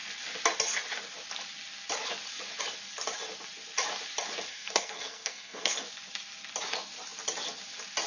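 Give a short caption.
Metal spatula scraping and knocking against a wok as eggplant and green chilies are stir-fried, over a steady frying sizzle.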